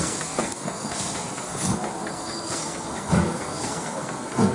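Stanier Black Five steam locomotive 45231 moving off slowly along the platform: steam hissing, with three slow exhaust chuffs well over a second apart.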